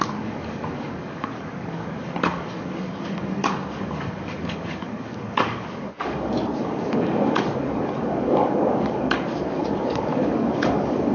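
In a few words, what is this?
tennis ball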